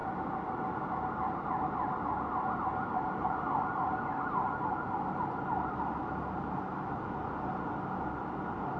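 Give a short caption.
Emergency vehicle sirens from a responding fire engine and ambulance, heard from high above the street.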